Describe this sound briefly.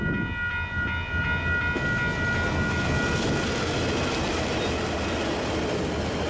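Level-crossing warning bells ringing steadily over the rising rumble of an approaching freight train's DXC-class diesel locomotives.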